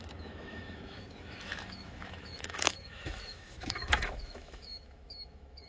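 A few clicks and knocks from car interior trim being handled, the sharpest about three and four seconds in, over a low steady rumble. A faint high chirp repeats about twice a second.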